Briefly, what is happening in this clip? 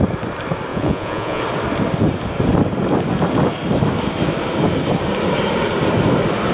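Steady low background noise.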